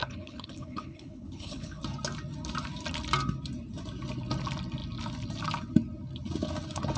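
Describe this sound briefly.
Hands splashing and swishing in a basin of cement-clouded water while a soaked lump of pure cement is dipped and crumbled apart, with many small wet splashes and drips.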